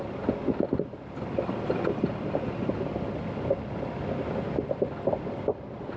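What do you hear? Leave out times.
Vehicle climbing slowly on a gravel road: the engine hums steadily while the tyres crunch the gravel, with many small stones clicking and popping under them.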